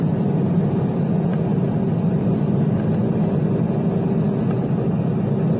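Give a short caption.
Turboprop airliner's engines and propellers heard from inside the passenger cabin while the aircraft moves along the ground: a steady, loud, low drone with a faint constant tone above it.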